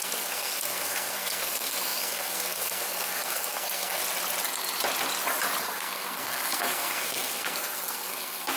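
Raw chicken pieces frying in hot browned masala in a pot, a steady sizzle. From about four and a half seconds in, a spatula clicks and scrapes against the pot as the chicken is stirred.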